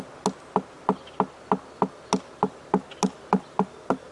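A hand tapping on the ice frozen over a bird bath: a steady run of sharp knocks, about three a second, showing that the water is frozen solid.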